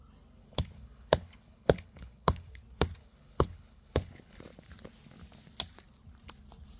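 Small hatchet chopping at a thin young tree trunk: a run of about seven sharp blows, roughly two a second, then after a pause one more hard blow and a few lighter ones.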